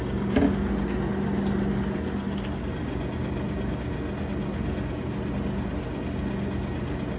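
Steady low electrical hum of a refrigerated glass-door drink cooler, with a single sharp knock about half a second in.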